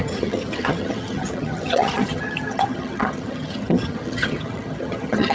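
A few separate sharp clinks and knocks of steel bowls and utensils, about a second apart, with liquid dripping and slopping as a cup is lifted out over a bowl of wet cow-dung slurry. This is the hand-mixing of jeevamrut ingredients: gram flour and jaggery are about to be wetted and mixed.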